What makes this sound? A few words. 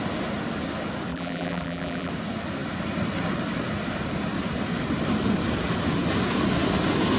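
ocean waves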